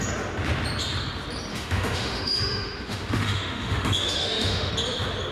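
A basketball bouncing on a gym court during play, a series of irregular thumps and impacts echoing in the hall.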